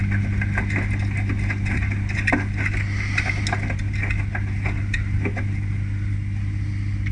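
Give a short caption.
Beko WTIK84121 washing machine's pump humming steadily, a low even drone, while water sloshes and splashes in the turning drum during the cottons 60 main wash.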